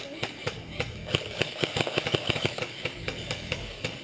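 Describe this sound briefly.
Airsoft gunfire.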